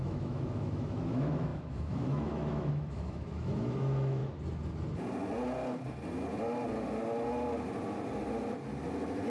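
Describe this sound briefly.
Big-block V8 of a 1978 Ford F-250 prerunner, a 575 cubic-inch engine, idling with an uneven, lumpy beat and rising and falling in pitch as it is blipped and the truck pulls out.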